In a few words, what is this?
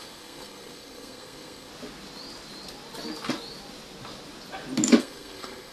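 sewing machine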